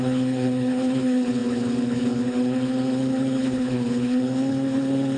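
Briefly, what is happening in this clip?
Buzzing whine of a DJI F450 quadcopter's four electric motors and propellers, heard from the GoPro on its frame as it hovers. The pitch wavers slightly as the motors keep adjusting speed to hold position.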